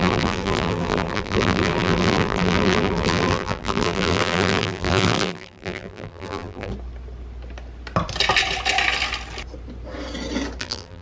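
Cinnamon Toast Crunch cereal squares pouring from a plastic bag into a measuring cup: a dense clatter of many small dry pieces for about six seconds. After a short quiet spell, two shorter rattles as the cereal is tipped into the clear plastic bowl of a mini food chopper.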